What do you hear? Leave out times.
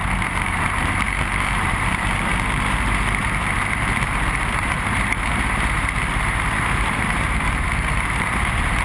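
Briggs & Stratton Animal single-cylinder four-stroke kart engine running on track, heard on board with steady wind rush over the microphone.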